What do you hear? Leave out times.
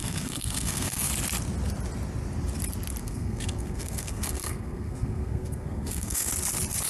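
Dry leaf litter and twigs on a forest floor rustling and crackling under a hand, in scattered bursts.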